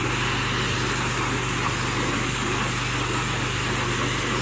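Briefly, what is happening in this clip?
Gas-engine pressure washer running steadily, with the hiss of its high-pressure water spray striking a lawn mower.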